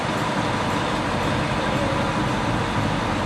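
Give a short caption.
Diesel engine of heavy earth-moving machinery running steadily.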